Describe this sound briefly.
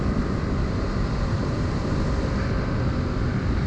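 Kawasaki Z650's parallel-twin engine under way. Its note climbs and drops back several times as the rider accelerates and shifts, over a steady rush of wind noise.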